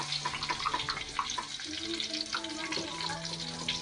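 Ground spice paste dropped into hot cooking oil in a wok, sizzling and crackling steadily from the moment it goes in.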